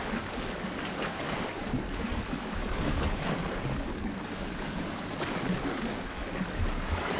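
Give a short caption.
Small Mediterranean sea waves washing and lapping on a rocky shore, heard from just above the water.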